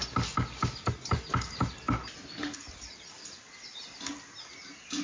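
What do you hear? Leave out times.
Large kitchen knife chopping nuts on a wooden cutting board.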